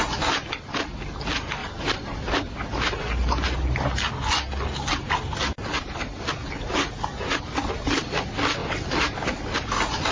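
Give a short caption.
A gorilla chewing and tearing a fibrous plant stalk.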